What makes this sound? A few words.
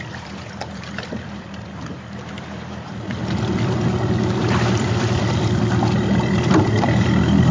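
outboard motor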